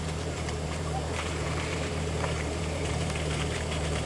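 Four-wheel drive's engine running steadily at low revs as it descends a muddy track in low gear: a low hum that grows slightly louder as it approaches, with faint scattered crackles over it.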